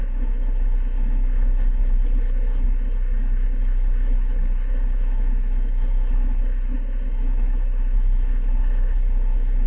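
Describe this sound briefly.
A sailboat's inboard engine running at a steady speed while motoring under bare poles: a constant hum over a deep low rumble.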